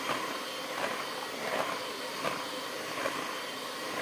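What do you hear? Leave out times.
Electric hand mixer running steadily, its beaters whipping raw eggs in a plastic bowl. Irregular light knocks sound over roughly the first two-thirds.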